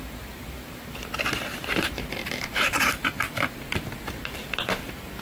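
Thin clear plastic candy tray and paper card handled together: a run of crinkles and sharp clicks starting about a second in as the tray is slotted into the card's groove, the loudest click about four and a half seconds in.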